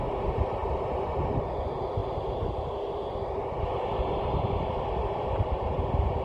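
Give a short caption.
Steady hiss of an Icom IC-2730A FM ham radio with its squelch open, tuned to the SO-50 satellite downlink and carrying no clear signal yet, only noise. Gusting wind buffets the microphone underneath.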